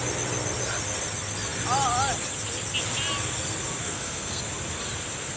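Insects shrilling in a steady high drone across the fields, with a few short warbling calls, the loudest about one and a half seconds in.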